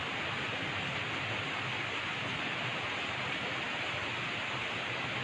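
Steady, even rush of water, with no separate drops, splashes or knocks standing out.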